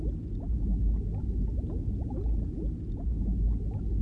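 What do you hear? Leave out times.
Continuous bubbling and gurgling of water, thick with small bubble pops over a steady deep rumble.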